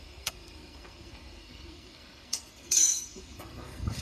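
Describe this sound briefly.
Food-handling noises at a stainless-steel bowl on a stone slab: scattered light clinks and knocks of the metal bowl as goat legs are lifted and turned in wet masala paste.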